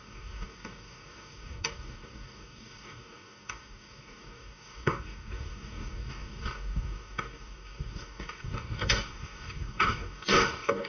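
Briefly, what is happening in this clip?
Metal tools knocking and prying at a uPVC window frame as it is forced. Scattered light clicks and taps.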